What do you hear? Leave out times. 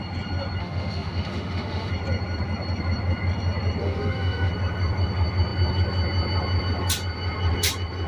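EMD GT22-CW diesel-electric locomotive running.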